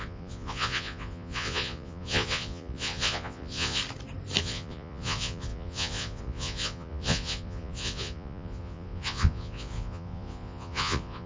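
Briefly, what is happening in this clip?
Fluffy slime squeezed and kneaded by hand, giving a rapid run of small crackling clicks and squishes.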